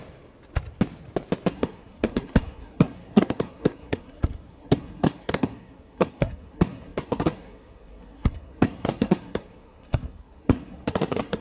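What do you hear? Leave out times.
Aerial firework shells bursting in rapid volleys of sharp bangs.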